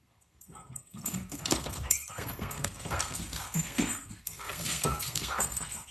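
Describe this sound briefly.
Excited dog vocalising in greeting, with fur and paws rubbing and bumping against the phone close up.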